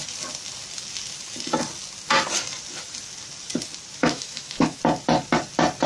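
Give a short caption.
Spatula stirring and scraping fried rice in a frying pan, with faint sizzling.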